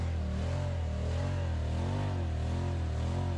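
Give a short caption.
Off-road side-by-side UTV engine running and revving, its pitch rising and falling as the throttle changes.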